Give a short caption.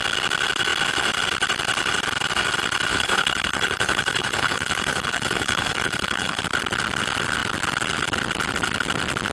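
Steady engine and airflow noise heard from inside an aircraft cabin, with a high whine held at one pitch throughout.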